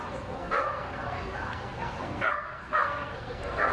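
Shetland sheepdog barking during an agility run: short, sharp yaps, about five spread over four seconds, over a steady background.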